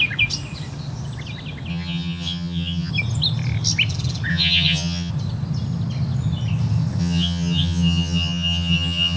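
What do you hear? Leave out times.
Birds singing and calling in short chirps and fast trills, over a steady low rumble.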